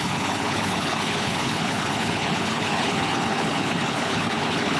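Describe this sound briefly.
Rice combine harvester running under load while cutting rice, its engine and threshing machinery making a steady, dense drone.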